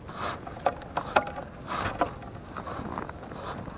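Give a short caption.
Fly rod, line and reel being handled between casts: irregular sharp clicks and short swishing rustles, quiet overall.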